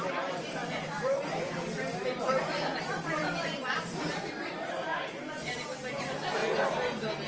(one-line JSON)
{"title": "The Albatros pub - Berkeley", "date": "2010-11-18 18:10:00", "description": "The Albatros pub in Berkeley", "latitude": "37.87", "longitude": "-122.29", "altitude": "15", "timezone": "America/Los_Angeles"}